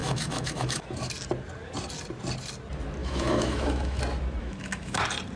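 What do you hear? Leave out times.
Dried mud and rust crust being scraped and chipped off an old hammer head with a pointed metal tool: an irregular run of scratchy scrapes and small sharp knocks as clods break away onto a wooden bench.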